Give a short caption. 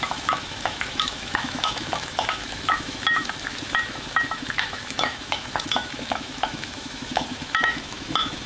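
Chicken livers, bacon and onions sizzling in a frying pan as double cream is poured and scraped in, with many short clinks and scrapes of utensils against the pan and jug.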